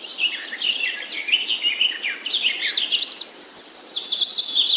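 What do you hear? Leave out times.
European robin singing.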